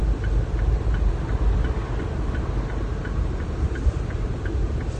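A car's turn-signal indicator ticking steadily, a little under three ticks a second, over the low, steady rumble of the car's cabin.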